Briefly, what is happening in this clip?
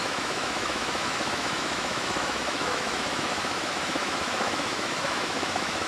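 Whitewater rapids rushing steadily, an even hiss of turbulent river water.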